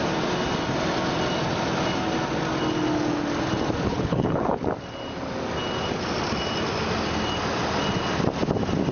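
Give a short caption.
Forage harvester and tractor engines running steadily under load while maize is chopped and blown into the trailer.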